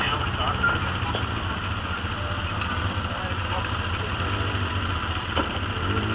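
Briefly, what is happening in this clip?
ATV engine idling steadily.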